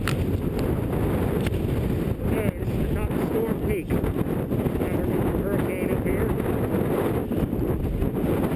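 Strong wind blowing across the microphone: a loud, steady rush of low, rumbling noise that doesn't let up, in a mountain white-out storm.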